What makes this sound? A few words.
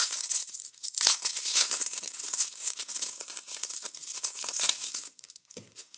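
card pack wrapper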